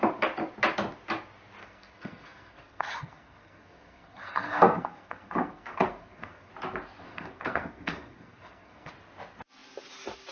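One-handed bar clamps being squeezed tight against a plywood corner jig and boards: a run of irregular clicks and small wooden knocks, the sharpest right at the start and a busier cluster about four and a half seconds in.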